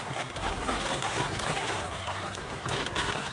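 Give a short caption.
Water splashing and sloshing in a plastic tub as big koi thrash while being handled by hand.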